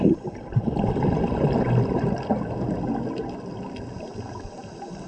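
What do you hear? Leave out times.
A scuba diver breathing through a regulator underwater.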